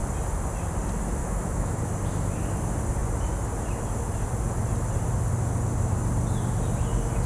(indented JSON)
{
  "title": "Route 66 Times Beach, Eureka, Missouri, USA - Route 66 Times Beach",
  "date": "2020-09-13 15:12:00",
  "description": "Route 66 State Park is a recreational area at the site of the Times Beach ghost town. Times Beach was abandoned by its residents in the 1980s after it was discovered to be contaminated by the hazardous chemical dioxin that had been sprayed on its dirt streets in waste oil to keep the dust down. The ground was incinerated and it was taken off the Superfund hazardous site list. The area was then made into a park commemorating historical U.S. Route 66 that passed by the town. Recording was made in a forested area of the park but there was still a continuous traffic drone from nearby Interstate Highway 44. A train passes and sounds its horn at 2:02.",
  "latitude": "38.51",
  "longitude": "-90.61",
  "altitude": "141",
  "timezone": "America/Chicago"
}